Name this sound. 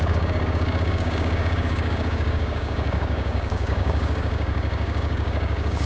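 motorcycle engine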